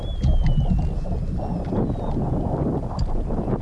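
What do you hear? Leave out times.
Wind buffeting the microphone on a kayak out on open water, a steady low rumble.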